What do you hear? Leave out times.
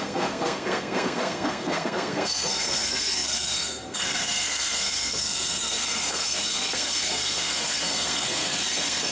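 Steam-hauled heritage train pulling out of a station and running through woods, heard from a carriage window.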